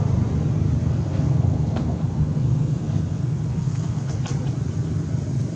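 Steady low engine hum, with two short sharp clicks about two and four and a half seconds in.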